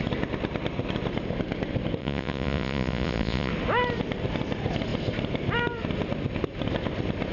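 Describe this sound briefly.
Go-kart engine running hard around an indoor track, heard onboard as a dense, rattling drone.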